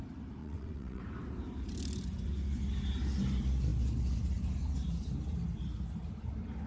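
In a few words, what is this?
cicada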